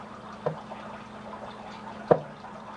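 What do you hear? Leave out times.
Handling noises in a reptile tank.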